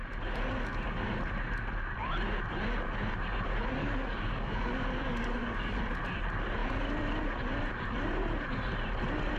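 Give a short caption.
Large-scale brushless electric RC trucks driving hard off-road: motor whine rising and falling with the throttle over a steady rumble of tyres on dirt.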